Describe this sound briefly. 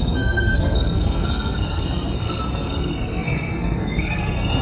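Steel subway wheels squealing on curved track, several high tones sliding up and down in pitch over a steady rumble.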